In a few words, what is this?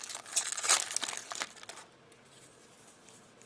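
foil wrapper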